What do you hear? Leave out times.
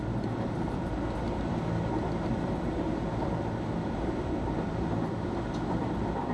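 JR Kyushu 415 series electric multiple unit running along the line, heard from inside the train at the front cab. It makes a steady rumble of wheels on rail with a steady low hum and a few faint clicks.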